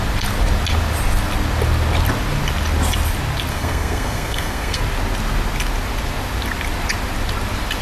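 A person chewing a mouthful of food close to the microphone, with scattered wet mouth clicks about once or twice a second.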